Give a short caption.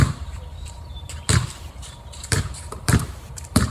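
Basketball bouncing on a wet concrete driveway as it is dribbled.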